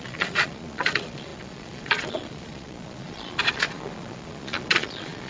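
Cats batting and pawing at a round plastic track toy with a scratch pad: short scratchy clicks and taps, often in quick pairs, about once a second, the loudest near the end.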